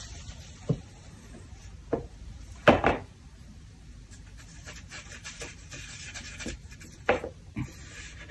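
Paintbrush strokes on a stretched canvas: faint, scratchy rubbing with several short soft knocks, the loudest about two and a half seconds in.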